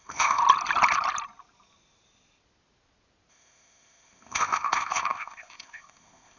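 Scuba diver's exhaled breath bubbling out of a regulator underwater: two long bursts of bubbles about four seconds apart, then a short one near the end.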